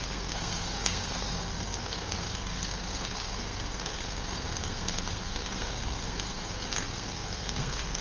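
Sliced green beans and onion sizzling steadily in hot oil in a frying pan, with a few small pops now and then.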